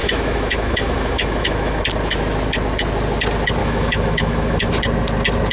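Renault Trafic's hazard warning flasher ticking steadily, about four clicks a second as the lamps switch on and off.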